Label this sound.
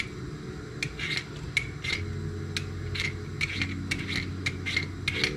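vegetable peeler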